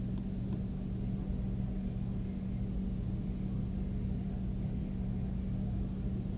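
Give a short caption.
Steady low hum with a faint hiss behind it, the background noise of the recording setup.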